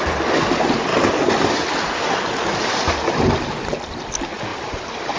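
Sea waves washing against shore rocks, a steady rush, with wind on the microphone.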